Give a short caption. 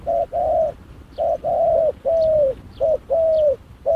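Spotted doves cooing over and over in quick runs of short coos with only brief gaps. Faint high chirps repeat steadily behind them.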